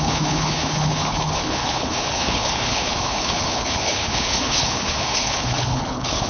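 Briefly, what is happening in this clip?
A steady hissing noise, with a brief low hum early on.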